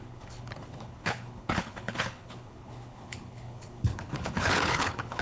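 Hot Wheels blister-card packs being handled and pulled from a cardboard case: scattered light plastic clicks and taps, then a longer rustling scrape of card and plastic about five seconds in.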